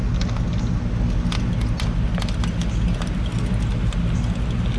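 Lump charcoal crackling and popping under chicken wings on a kamado grill grate, scattered clicks over a faint hiss. A steady low rumble runs underneath.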